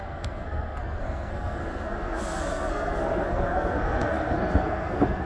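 Steady street traffic rumble that swells for a few seconds as a large vehicle passes, with a short hiss near the middle. A few light clicks come right at the start and two sharp knocks near the end.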